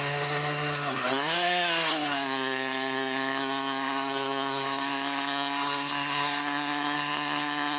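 Portable fire pump's small petrol engine running at high revs under load, pumping water through the attack hoses to the nozzles. Its pitch wavers about a second in, then settles into a steady high drone.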